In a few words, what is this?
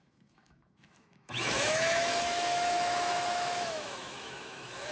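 air pump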